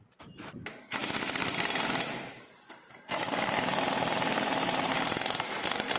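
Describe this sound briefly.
Impact wrench hammering on bolts at the rear of an Aprilia scooter in three bursts.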